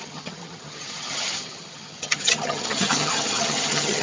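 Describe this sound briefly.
Vaillant boiler starting up after its control knob is turned: a few clicks from the knob.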